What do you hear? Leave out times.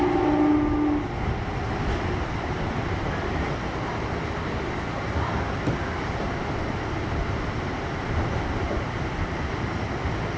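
Onboard running sound of a Kintetsu 1021 series electric train with Hitachi GTO-VVVF inverter control: a steady rumble of wheels and motors in the tunnel.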